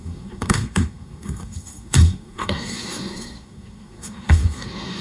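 A few scattered light clicks and knocks of 3D-printed plastic lens rings being handled and pulled apart, with one louder knock about two seconds in.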